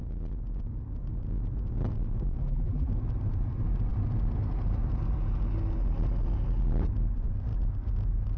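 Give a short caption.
Car engine and road noise heard inside the cabin with the windows up, a heavy low rumble. The car slows through a toll booth.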